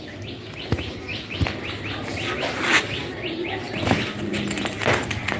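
A small bird chirping over and over, short rising notes about four a second, with a few sharp clicks, the loudest about five seconds in.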